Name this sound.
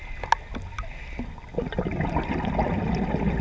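scuba bubbles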